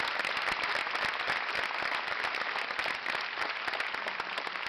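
Theatre audience applauding, a dense mass of clapping that begins to ease off near the end.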